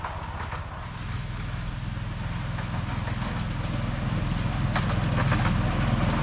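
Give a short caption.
Miniature railway trains running on narrow-gauge track, wheels clattering on the rails.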